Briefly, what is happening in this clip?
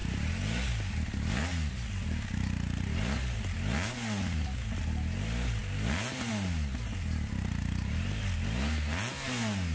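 2020 BMW R 1250 GS Adventure's boxer-twin engine through its stock exhaust.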